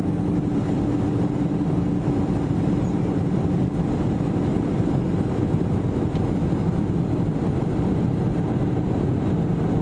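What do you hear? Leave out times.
Jet airliner engines heard from a cabin seat beside them.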